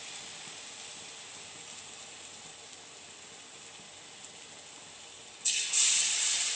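Batter-coated green gram ball (sukhiyan) deep-frying in hot oil, a steady sizzling hiss that slowly dies down as it cooks. Near the end a second ball is dropped into the oil and the sizzling jumps suddenly louder.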